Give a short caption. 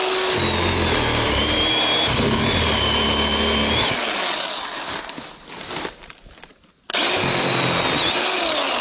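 Chainsaw running at high revs while cutting brush. Its high whine dips in pitch a few times.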